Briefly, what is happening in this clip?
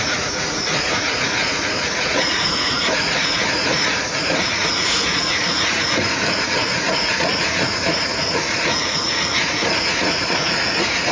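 Small handheld torch hissing faintly and steadily as its flame is passed over wet acrylic paint to pop the air bubbles.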